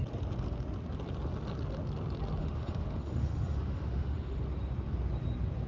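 Steady city traffic rumble from a nearby street, with faint voices.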